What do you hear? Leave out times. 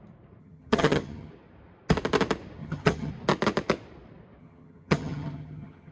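Fireworks display: aerial shells bursting in a rapid, irregular run of loud bangs, often several in quick succession, each trailing off in an echo.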